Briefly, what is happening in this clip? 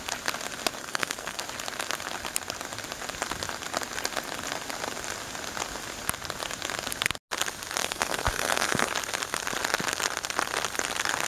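Steady rain.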